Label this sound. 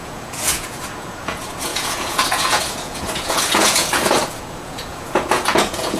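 clatter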